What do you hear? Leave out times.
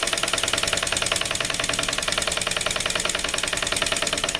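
Small aluminium single-acting oscillating-cylinder model engine running fast on compressed air, a rapid even chuffing of exhaust puffs, one per turn, with air hiss.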